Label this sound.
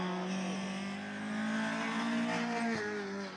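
rally car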